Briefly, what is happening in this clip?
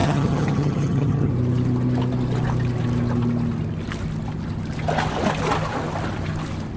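A harbour tour boat's engine running with a steady low hum, with water rushing and splashing along the hull.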